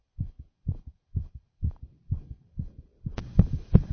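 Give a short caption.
A fast human heartbeat: rapid, regular low thumps.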